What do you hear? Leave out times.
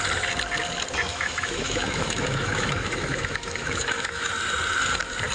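Underwater noise picked up by a camera in an underwater housing: a steady rushing hiss over a low rumble.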